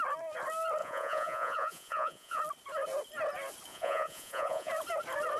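Pack of beagles baying together while running a rabbit's scent trail: many overlapping hound calls with no break.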